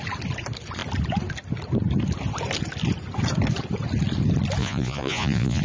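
Wind buffeting the microphone in uneven gusts, over water lapping around a small fishing boat.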